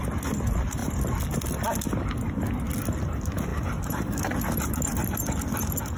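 A leashed pit bull panting as it walks, over the scuff and tick of footsteps on asphalt, with a short rising whine about two seconds in.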